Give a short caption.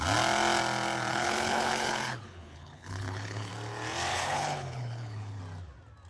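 Monster truck engine revving hard in repeated bursts, its pitch climbing and falling as the throttle is worked.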